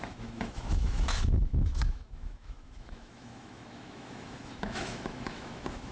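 Chalk tapping and scraping on a blackboard as a figure is drawn, with scattered sharp clicks and a run of heavy, dull thumps from about one to two seconds in.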